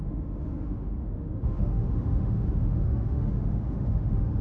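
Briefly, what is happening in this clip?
Steady road and engine rumble heard from inside a car's cabin while driving at highway speed.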